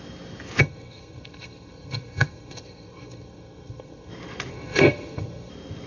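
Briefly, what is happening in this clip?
Knife cutting through a soft microwave-cooked potato in a microwave-safe bowl, with a few sharp knocks of the blade against the bowl.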